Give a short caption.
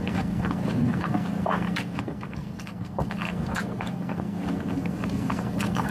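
Close-miked chewing and crunching of a green lettuce salad with cheese and cherry tomatoes, with irregular crisp crunches and a fork clinking and scraping in a glass bowl now and then. A steady low hum runs underneath.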